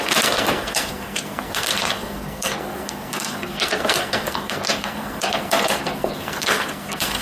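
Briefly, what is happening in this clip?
Thin plastic hydrographic transfer film crinkling and crackling in gloved hands as it is laid onto water.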